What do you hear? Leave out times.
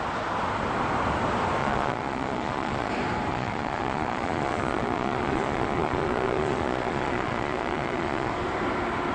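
Steady engine noise of an aircraft tug towing an Airbus A340-600 on the apron, mixed with general airport engine noise.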